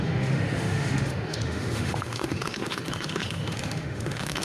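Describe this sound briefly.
Wet red dirt being squeezed and sloshed by hand in a basin of muddy water.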